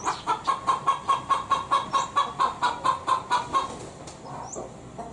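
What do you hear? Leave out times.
Domestic hen cackling.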